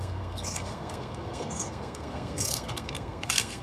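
Wire clothes hangers scraping and clicking along a metal rack as T-shirts are pushed aside, a few short sharp scrapes with the loudest near the end.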